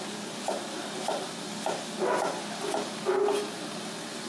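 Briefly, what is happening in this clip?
Kitchen knife chopping florets on a plastic cutting board.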